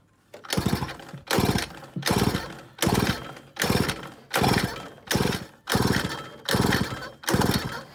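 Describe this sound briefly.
Pocket bike's two-stroke engine turned over by its pull-starter.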